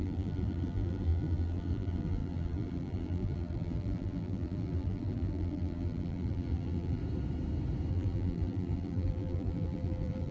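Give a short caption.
Airliner cabin noise during descent: the steady low rumble of the engines and airflow.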